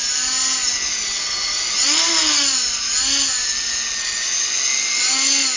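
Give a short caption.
Electric ducted fans of RC model airliners taxiing: one high whine held fairly steady.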